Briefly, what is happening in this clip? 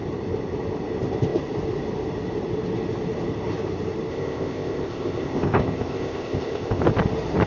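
Indian passenger train coach running along the track, a steady rumble of wheels on rail heard through an open window.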